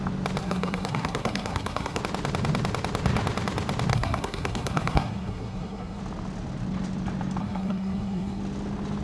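Rapid machine-gun fire: one long burst lasting about five seconds, starting about half a second in, with a few lighter scattered shots around it over a low steady hum.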